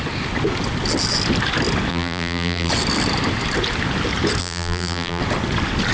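Wind buffeting the microphone on an open boat, a steady low rumble, with a few brief high hisses.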